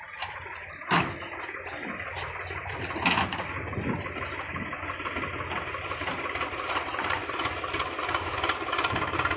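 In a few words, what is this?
backhoe loader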